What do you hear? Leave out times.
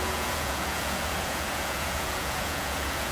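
Steady hum and hiss of a room air conditioner running, with a strong low hum underneath, unchanging throughout.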